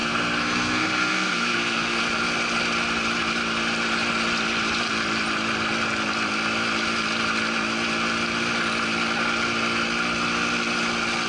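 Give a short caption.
Quad bike engine running steadily while riding a gravel track, its pitch shifting slightly a couple of times, with the hiss of tyres and wind.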